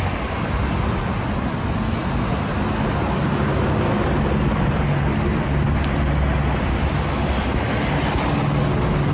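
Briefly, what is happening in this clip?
City street traffic: a steady rumble of cars driving along a multi-lane one-way street.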